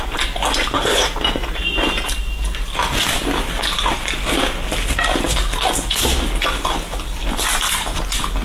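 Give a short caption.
Close-up eating sounds of someone eating shell-on prawns: irregular crunching and cracking of shells, chewing, and sucking at the shells.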